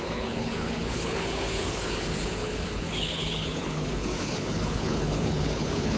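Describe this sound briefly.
Road traffic going by below.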